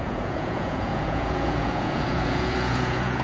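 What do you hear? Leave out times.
A city bus drives past close by, its engine humming and its tyres on the road, amid steady street traffic.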